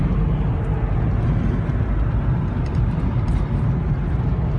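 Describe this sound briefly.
Steady low rumble of a car travelling along a road, engine and tyre noise heard from inside the cabin.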